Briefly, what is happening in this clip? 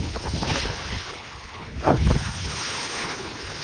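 Wind buffeting the microphone over the rush and splash of water along a sailboat's bow under way, with a few louder surges of splashing.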